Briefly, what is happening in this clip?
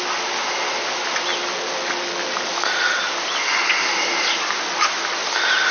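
A faint steady low buzzing hum.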